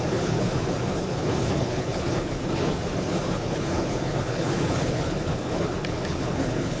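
1977 KONE inclined elevator in motion: a steady low rumble from its hoist machinery and running ropes.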